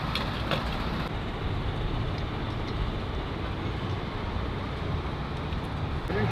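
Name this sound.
traffic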